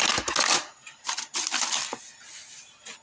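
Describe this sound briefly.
Scrapped mobile phone parts (plastic frames, circuit boards, thin metal shields) being rummaged through by hand in a cardboard box, clattering and rattling against each other in irregular bursts with short pauses.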